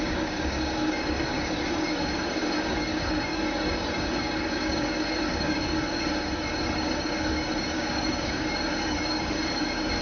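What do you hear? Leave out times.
Wabeco D6000 lathe parting off a steel fixture: the parting tool cuts with a steady shrill noise and a high ringing tone over the running lathe.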